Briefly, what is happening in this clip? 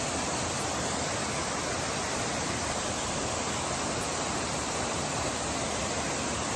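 Tiered waterfall cascading over rock ledges into a pool: a steady, unbroken rush of falling water.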